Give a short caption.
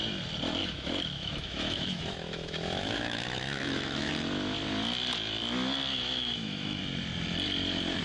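Dirt bike engine being ridden on a rough trail, its pitch repeatedly rising and falling as the throttle is worked, with frequent short knocks and rattles from the bike over bumps.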